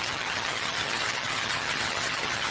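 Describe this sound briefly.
Steady rain falling without letup, an even wash of drops, with a faint low rumble coming and going underneath.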